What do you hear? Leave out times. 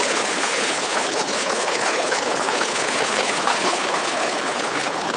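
Steady rushing of heavy storm surf and wind, with no distinct single events.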